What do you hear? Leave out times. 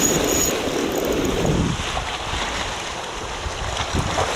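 Sea surf washing against shore rocks, with wind buffeting the microphone.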